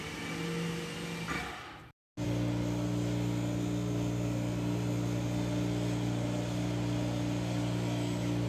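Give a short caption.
Large metal lathe running with a steady hum while it holds an electric motor housing in its chuck.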